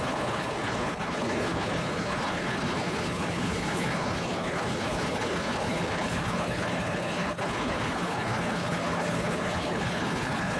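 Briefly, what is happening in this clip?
Servo-driven slitter scorer for corrugated board running, a steady machine hum over dense, even mechanical noise.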